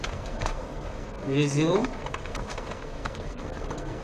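Typing on a computer keyboard: irregular keystroke clicks. A voice gives a short rising hum about halfway through.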